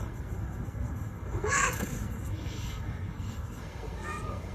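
Domestic cat meowing: one loud meow rising and falling in pitch about two seconds in, and a shorter, fainter meow near the end, over a steady low rumble.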